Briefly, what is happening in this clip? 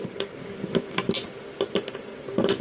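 Small metal parts (a shaft, pulley and timing belt) being handled and fitted into a 3D-printed plastic housing.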